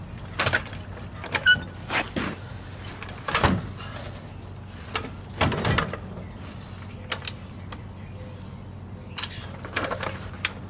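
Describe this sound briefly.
Scattered metal clanks, knocks and clicks from hand tools and parts on a Jeep Wrangler YJ rear axle as it is fitted.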